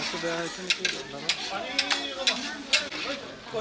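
Long-handled metal ladle stirring food frying in a large iron wok over a wood fire: a steady sizzle, with about seven sharp scrapes and clanks of the ladle against the pan.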